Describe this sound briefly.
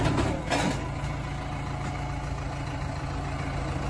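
JCB 3DX Xpert backhoe loader's diesel engine running under working load, its note swelling and easing in stretches.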